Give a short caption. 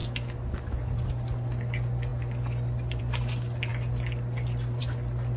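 Jindo dogs chewing and licking raw eggs and cracked eggshells on the ground: faint, irregular little clicks and crackles, over a steady low hum.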